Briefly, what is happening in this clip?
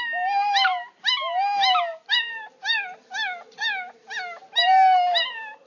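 A small puppy howling.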